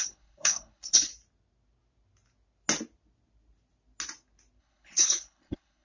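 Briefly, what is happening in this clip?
Poker chips clacking as they are picked up, stacked and set down on a felt table.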